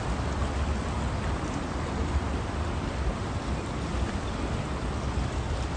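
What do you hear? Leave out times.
Steady rushing of a river flowing fast over shallow riffles below a footbridge.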